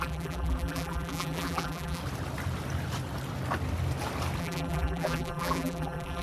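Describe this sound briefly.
Steady low drone of a ship's engine.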